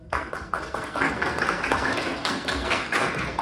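Audience applauding: a sudden start a little under half a second in, then dense, steady clapping.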